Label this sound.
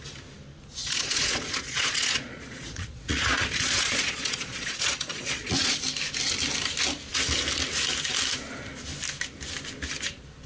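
baking paper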